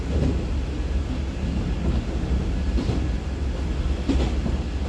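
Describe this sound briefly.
Running noise inside a moving KiHa 47 diesel railcar: a steady low rumble of wheels on rail, with scattered knocks from the track.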